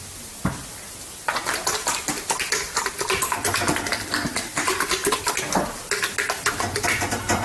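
Horse working its lips and tongue, making a rapid, irregular run of wet clicks and smacks that starts about one and a half seconds in, after a single click.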